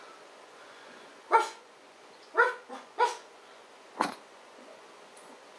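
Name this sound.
bark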